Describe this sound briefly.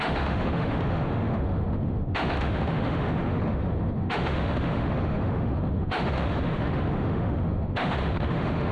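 Gunshots from a compensated Glock 17L pistol, slowed down into long, deep booms that run into one another.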